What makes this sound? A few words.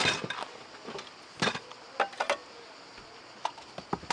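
electric motor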